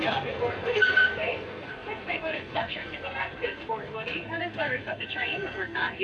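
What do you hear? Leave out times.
Open-car zoo ride train running along its track, with a steady high-pitched whine.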